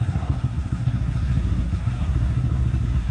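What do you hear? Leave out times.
Motorcycle engine running at low speed with an even pulsing beat, heard from the rider's seat.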